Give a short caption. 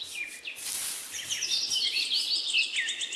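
Birds chirping and singing in many short, quick calls.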